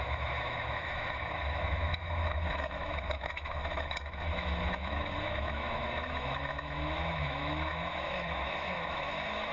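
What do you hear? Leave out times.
Race car engine heard from inside the cabin, revving up and dropping back again and again as the car is driven hard.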